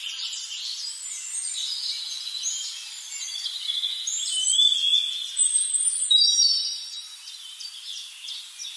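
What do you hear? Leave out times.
Felt-tip marker nib scratching over paper in rapid colouring strokes, in spells that come and go.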